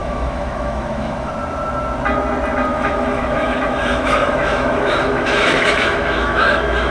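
Steady rumbling, hissing ambient sound from a horror skit's soundtrack, growing a little louder about two seconds in.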